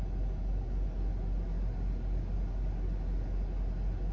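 Semi truck under way on the highway: a steady low rumble of its diesel engine mixed with road noise.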